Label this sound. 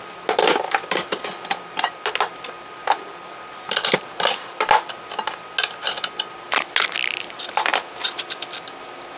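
metal parts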